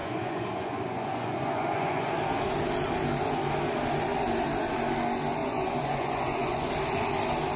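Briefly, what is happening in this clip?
A pack of crate-engine dirt-track race cars running laps at speed, a continuous engine din.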